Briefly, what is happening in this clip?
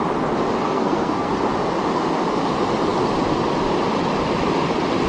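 Steady rushing of a small upland river's flowing water, with wind ruffling the surface.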